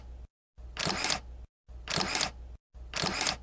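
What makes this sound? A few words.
camera shutter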